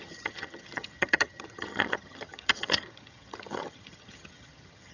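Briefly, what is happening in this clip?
Rock specimens clicking and knocking together as they are handled.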